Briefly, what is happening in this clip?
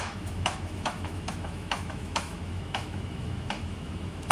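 Hand screwdriver driving screws through steel wall-mount bracket arms into the back of a flat-screen TV: irregular metallic clicks and clinks as the tip, screws and bracket knock together, over a faint steady hum.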